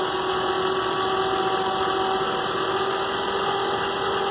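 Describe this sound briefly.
Rotork IQTM 2000 electric valve actuator's motor and gearbox running on its internal battery backup, driving a butterfly valve closed after a simulated power loss.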